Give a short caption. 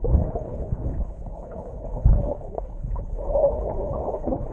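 Muffled underwater sound of a camera held below the sea surface while snorkelling: irregular sloshing and gurgling of water around the housing.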